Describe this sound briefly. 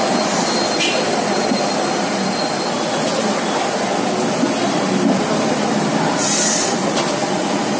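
Steady street noise of passing motorbike traffic and indistinct voices.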